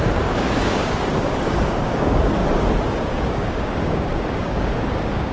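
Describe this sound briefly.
Loud, steady rushing noise with a deep rumble underneath, starting abruptly.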